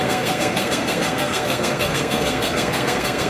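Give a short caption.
Steady mechanical rumble and hum of a simulated lift ride, an engine-like drone with an even hiss and a fast, regular pulsing that does not change.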